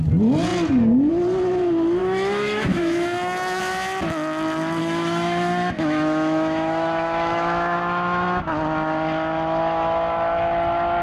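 Porsche 997 GT3 rally car's flat-six engine at racing revs: the note wavers through a corner, then the car accelerates away hard, shifting up five times, each shift a sudden drop in pitch followed by a slow rise.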